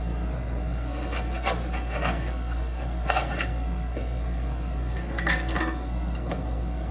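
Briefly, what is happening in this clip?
A hand tool working wood during dovetail cutting.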